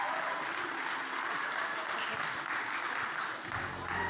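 Congregation applauding: many hands clapping in an even patter that slowly tapers off.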